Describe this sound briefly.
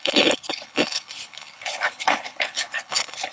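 Paper-plate-and-card hat being handled while a ribbon is tied onto it: paper rustles and light knocks. They start faint and scattered.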